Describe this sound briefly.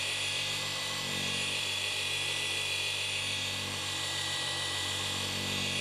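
Orbital polisher with a 15 mm orbit running steadily, working a compound-loaded microfibre pad over car window glass to abrade off contamination and staining.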